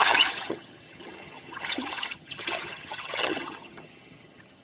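A hooked fish thrashing at the surface beside a boat, a loud splash at the start, followed by a few smaller splashes and water sloshing.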